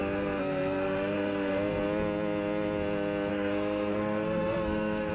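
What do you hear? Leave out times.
Outboard engine of an SST 60 tunnel-hull race boat running at a steady high pitch at racing speed, its note wavering only slightly, over the rush of wind and water.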